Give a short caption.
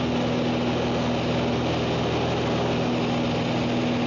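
Single-engine propeller aircraft's engine and propeller droning steadily, heard inside the cabin during the climb after takeoff.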